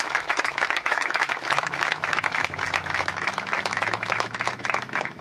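A crowd applauding: many hands clapping in a dense, even patter that fades out near the end.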